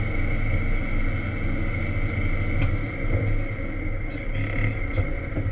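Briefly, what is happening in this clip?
Volvo L70 wheel loader's diesel engine working steadily while pushing snow, heard from inside the cab, with a steady high whine running alongside.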